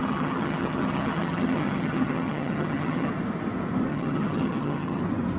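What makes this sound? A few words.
cat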